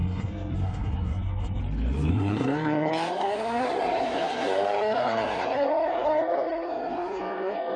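Sports car engine running with a low steady note, then accelerating hard from about one and a half seconds in: the revs climb, drop sharply at a gear change a little past halfway, and climb again.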